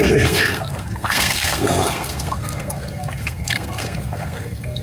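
Shallow lake water lapping and trickling among shoreline rocks, with a short vocal exclamation near the start and a few small clicks and splashes about one and a half seconds in.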